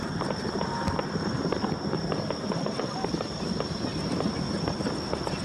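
Fireworks display: a dense, irregular crackle of many small pops and bangs, over a steady high-pitched tone.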